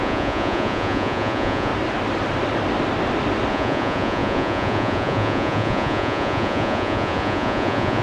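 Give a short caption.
Whitewater of a river rapid rushing steadily.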